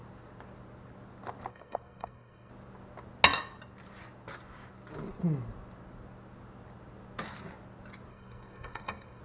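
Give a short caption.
A spoon and plate clinking and scraping as refried beans are spooned from a glass bowl onto a tortilla on a plate.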